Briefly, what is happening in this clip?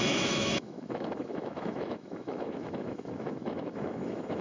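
Utility truck engine running and driving off.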